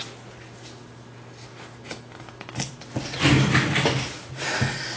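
Playing cards handled on a table top: a few soft clicks and taps of cards, then a louder rustle of cards about three seconds in.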